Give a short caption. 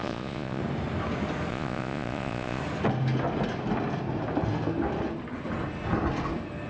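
Liebherr R976 crawler excavator at work. Its diesel engine runs steadily under load while the steel bucket scrapes and clatters through rock and earth, with scattered knocks of stone.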